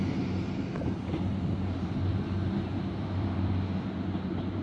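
Class 175 diesel multiple unit moving off, its underfloor Cummins diesel engines running with a steady low drone over wheel and rail noise, slowly fading as the train draws away.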